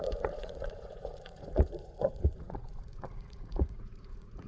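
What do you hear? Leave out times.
Water sloshing and gurgling around a camera held at and below the surface beside a small fishing boat, muffled as if underwater, with irregular knocks from the hull and the net being hauled.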